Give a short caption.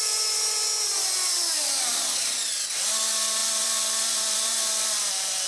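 Walkera CB180D RC helicopter's electric motor and gears whining as the main rotor spins with the skids resting on the floor. The pitch and level rise and fall several times with the throttle. Over it runs a steady high hiss.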